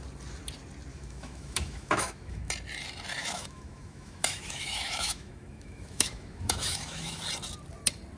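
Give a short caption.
Dishes and cutlery handled: scattered sharp clinks, with several stretches of scraping or rustling noise between them.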